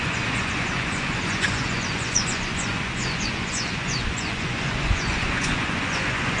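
A bird calling: a quick run of short, high notes, each sliding downward, for several seconds, over a steady outdoor hiss.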